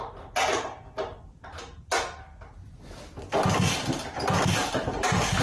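1964 Honda 50 Super Cub's small four-stroke single being kicked over without firing. A few clicks and clanks come first, then, from about three and a half seconds in, rhythmic low pulses of the engine turning over. The owner suspects the ignition isn't switched on.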